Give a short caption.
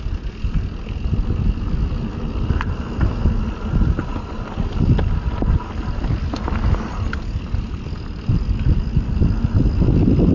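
Mountain bike riding a dirt trail: a low rumble of tyres and wind on the helmet camera's microphone.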